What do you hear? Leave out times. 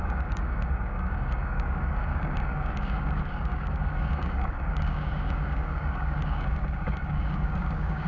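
Motorcycle engine running on the move, under a heavy low rumble of wind on the microphone.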